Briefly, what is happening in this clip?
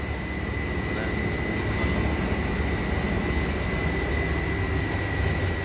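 City bus engine and road rumble heard from inside the passenger cabin while the bus is moving.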